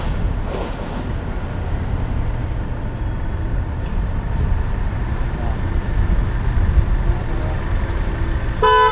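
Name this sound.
car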